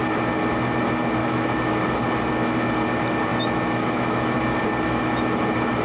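Steady machine hum with a few level tones in it, and a few faint light clicks in the second half from a micrometer being set on the turned test bar.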